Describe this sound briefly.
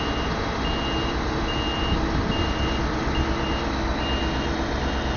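Heavy diesel machinery running hard during a mud recovery, with a reversing alarm beeping in a steady pulse over the engine noise.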